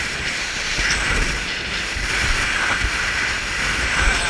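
Wind buffeting the microphone on a rigid inflatable boat underway through choppy sea, with water rushing past the hull.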